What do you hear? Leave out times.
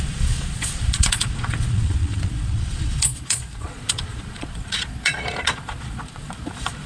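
Ratchet wrench clicking in short irregular runs as the flywheel bolts are worked.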